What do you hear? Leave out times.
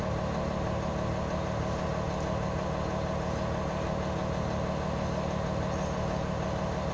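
An engine idling steadily: a low, even drone that does not change.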